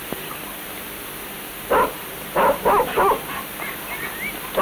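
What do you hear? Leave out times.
A dog barking faintly on an old film soundtrack.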